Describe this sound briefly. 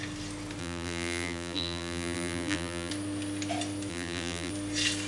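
A raw wild boar leg is handled and set down into a roasting pan of hot oil: a few soft knocks and handling noises.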